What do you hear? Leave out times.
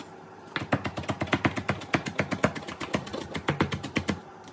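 A kitchen knife finely chopping cilantro on a plastic cutting board.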